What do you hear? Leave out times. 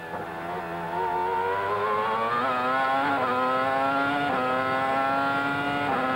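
McLaren-Mercedes Formula One car's 3.0-litre V10 heard onboard at racing speed. The revs climb in stepped upshifts through three acceleration runs.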